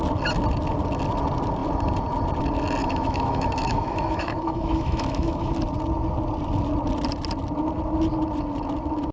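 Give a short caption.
Mountain bike riding on a dirt singletrack, with rattles and clicks from the bike and trail.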